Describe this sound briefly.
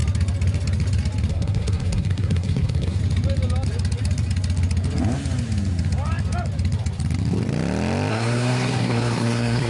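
V-twin cruiser motorcycle engine revved while standing: it idles.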